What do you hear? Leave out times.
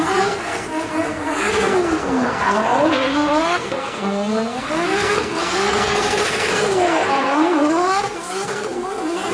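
Drift car sliding through continuous donuts.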